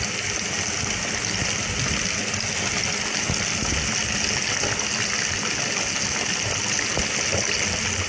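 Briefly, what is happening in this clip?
Flour-coated boneless chicken strips deep-frying in hot oil.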